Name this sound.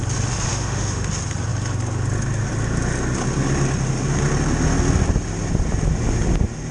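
snowmobile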